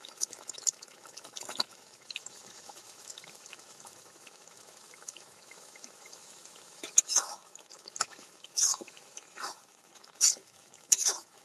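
Spice masala simmering in a steel kadai with a faint steady hiss as soaked soya chunks go in, then, from about seven seconds in, a spatula scraping and knocking against the pan in several loud short strokes as the chunks are stirred through.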